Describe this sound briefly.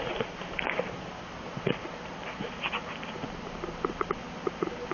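Handling noise as the camera is picked up and turned.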